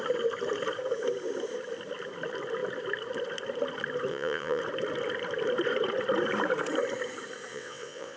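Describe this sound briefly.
Underwater scuba audio: divers' exhaled breath leaving their regulators as streams of bubbles, a continuous crackling, gurgling rush that swells and fades.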